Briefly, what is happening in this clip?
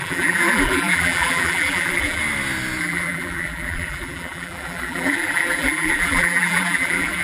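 Motocross dirt bike engine, heard from the rider's helmet, revving up and down through the gears while being ridden hard around a dirt track.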